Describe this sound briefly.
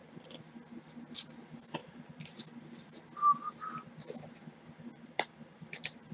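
Trading cards being slid into soft plastic penny sleeves.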